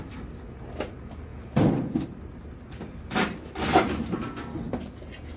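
A few knocks and clunks from the lids and body of an old Zolushka twin-tub washing machine being handled: a loud one about one and a half seconds in, then two more with a brief clatter about three and three and a half seconds in.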